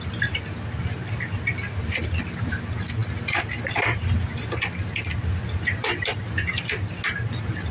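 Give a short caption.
Cats at play: irregular soft taps and clicks as a kitten bats and pounces on its toys, over a low steady hum.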